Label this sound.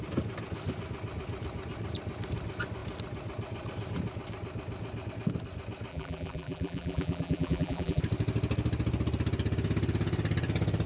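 boat engine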